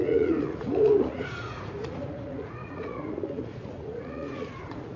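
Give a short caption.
Domestic pigeons cooing in their coops.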